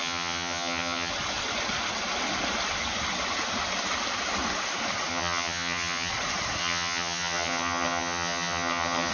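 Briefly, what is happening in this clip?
Stream water rushing and splashing steadily over a low rock ledge.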